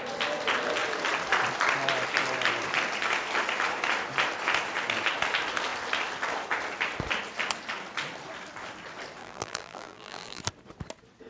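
Audience applauding, a dense run of clapping that thins out and dies away over the last couple of seconds.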